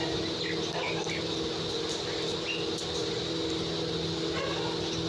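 A steady low mechanical hum, with a few short bird chirps and sharp clicks over it about one, three and four and a half seconds in.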